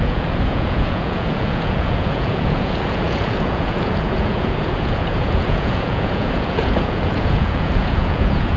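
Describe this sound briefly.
Steady rushing noise of wind on the microphone mixed with moving water, strongest in the low end.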